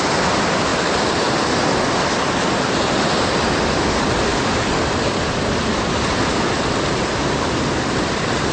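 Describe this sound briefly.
Sea surf washing over a rocky shoreline, a steady wash that swells louder now and then as waves break over the rocks.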